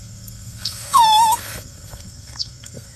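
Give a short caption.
Young puppies play-wrestling, giving many short high whines and yips.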